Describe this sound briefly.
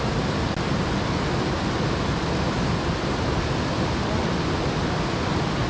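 Steady rushing of a waterfall, water pouring and splashing without a break.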